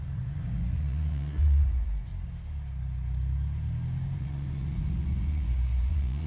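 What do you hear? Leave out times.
Mercedes-Benz C-Class (W205/S205) exhaust through an s.d.f all-stainless rear muffler, the engine revved in a series of blips while parked.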